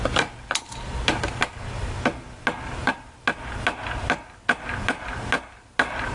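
A ball-peen hammer tapping repeatedly, about two or three strikes a second, driving the bent 90-degree end of a steel trellis support wire into a wooden crossarm like a nail. Many strikes carry a short metallic ring.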